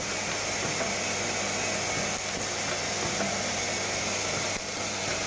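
Automatic tube chamfering machine running: electric drive motor and spindles turning with a steady hum and hiss, with faint clicks from the mechanism.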